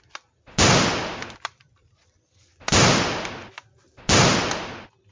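Toy pump-action shotgun giving three gunshot sounds, each sudden and fading out over most of a second, with a few small clicks of its mechanism in between.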